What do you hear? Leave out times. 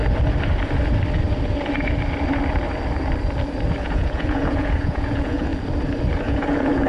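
Mountain bike rolling fast downhill on a loose gravel road: tyres crackling over stones and the bike rattling, with wind rushing over the microphone.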